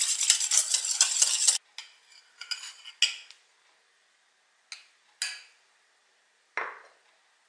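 Wire whisk beating egg yolks and milk in a stainless steel bowl, a rapid clatter of the whisk against the metal that stops abruptly after under two seconds. Then a few separate clinks and knocks from the metal sieve and bowl.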